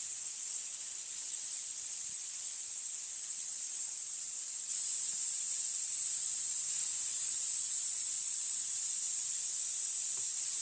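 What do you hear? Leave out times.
Garden hose spray nozzle shooting a steady jet of water, a constant high-pitched hiss that never lets up.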